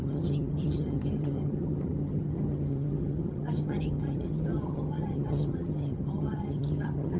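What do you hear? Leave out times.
Interior running noise of a JR East E657 series limited express electric train at speed: a steady low rumble with a constant hum, with faint voices of people talking in the carriage.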